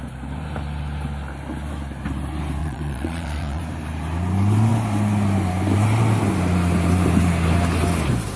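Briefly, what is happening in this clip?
Nissan Patrol Y60 off-roader's engine running as it crawls up a rocky track, growing louder as it approaches.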